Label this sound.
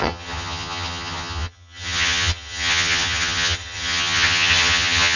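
frying pan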